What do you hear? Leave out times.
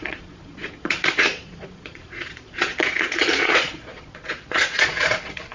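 Kitchen shears cutting through a king crab leg's shell: repeated, irregular crunching and cracking with sharp clicks.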